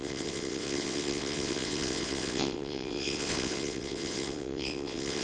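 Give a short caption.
Sewing machine running steadily, stitching a straight line of topstitching through pinned layers of fabric.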